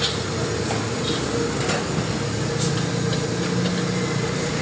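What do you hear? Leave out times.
Water hissing in a hot steel wok as it is scrubbed out by hand, over the steady roar of a gas wok burner.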